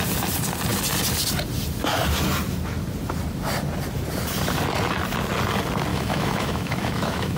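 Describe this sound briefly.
Powdered scouring cleanser squeezed, crumbled and rubbed between hands in a plastic tub: faint soft scratching and crunching as clumps break and fall back into the powder.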